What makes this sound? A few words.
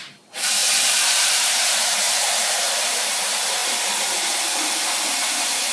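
water tap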